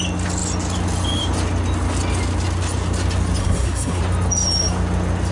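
Stainless-steel passenger cars rolling past: a steady rumble of wheels on rail over a low hum, with a few brief high squeals of wheel flanges against the rail.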